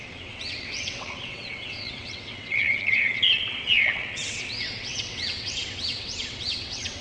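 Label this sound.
bird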